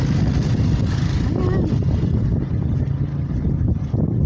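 Outdoor street noise: a steady low rumble of road traffic mixed with wind buffeting the phone's microphone.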